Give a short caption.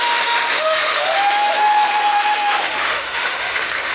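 Audience applauding.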